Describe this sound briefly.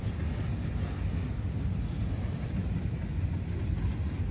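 Freight train cars (tank cars and covered hoppers) rolling past, a steady heavy rumble of steel wheels on rail.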